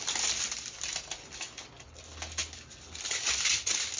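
Small clear plastic bags of diamond painting drills crinkling as a strand of them is handled and moved about, loudest near the start and again about three and a half seconds in.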